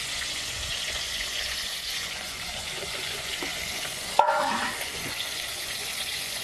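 Pieces of piyasi fish frying in hot oil in a kadhai, a steady sizzle, with a single short knock about halfway through.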